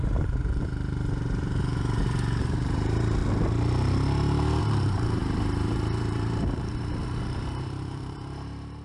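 Royal Enfield Himalayan single-cylinder motorcycle engine running at road speed under a steady rush of wind, the engine note rising and falling slightly midway. It fades out, and near the end heavy rain patters on tent fabric.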